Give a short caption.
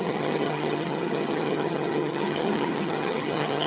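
Narrow-gauge Zillertalbahn train carriages running along the track, heard from aboard: a steady rumble and rattle of wheels on rails.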